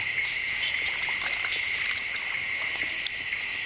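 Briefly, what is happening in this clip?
Wetland chorus of insects and frogs: a steady high buzz with a fast, evenly pulsing trill above it. Occasional faint clicks and small splashes of water.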